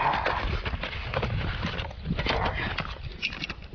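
Footsteps and rustling while walking with an aluminium beer can, then a few sharp clicks near the end as a finger works the can's pull tab.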